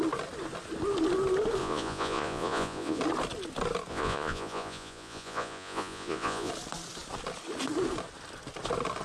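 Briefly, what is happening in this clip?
Fat-tire electric mountain bike rattling and clattering over a rough, bumpy woodland trail.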